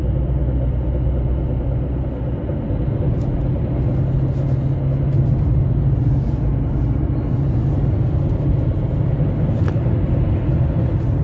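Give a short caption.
Cabin sound of an Opel Astra J 1.3 CDTI diesel driving in gear under load: a steady engine and road rumble, carrying the noise of its worn F17 gearbox, which the owner puts down to a worn shaft and bearing and which goes away with the clutch pushed.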